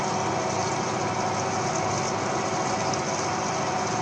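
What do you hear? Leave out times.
CNC gantry drilling machine drilling a metal tube sheet.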